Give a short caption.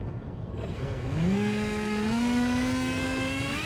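Brushless-motor Aquacraft Alligator Tours RC airboat.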